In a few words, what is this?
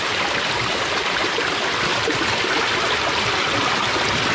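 stream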